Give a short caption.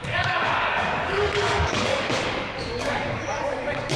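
Ball hockey on a gym's hardwood floor: sticks clacking on the floor and striking the plastic ball in quick, irregular knocks, with players' shouts echoing around the hall several times.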